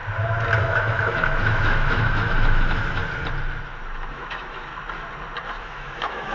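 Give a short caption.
Ice hockey play on a rink: skates scraping and carving the ice, with scattered sharp clicks of sticks and puck.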